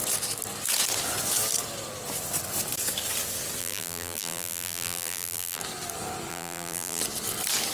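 Hand pruning shears snipping through citrus fruit stems, a few sharp cuts, the loudest about half a second in and another near the end, over the rustle of leaves being handled.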